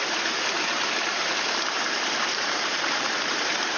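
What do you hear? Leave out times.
Steady rush of fast-flowing rainwater, with water gushing out of a just-unblocked plastic pipe.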